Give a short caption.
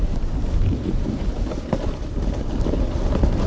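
Wind rushing over the microphone of a point-of-view camera while snowboarding downhill, a steady low rumble throughout.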